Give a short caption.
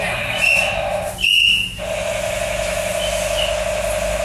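Kitchen tap running into a sink with a steady hiss and a faint whistle.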